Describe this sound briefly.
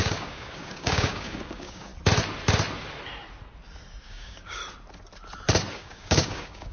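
Gunfire in a film battle scene.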